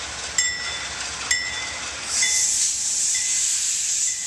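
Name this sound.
train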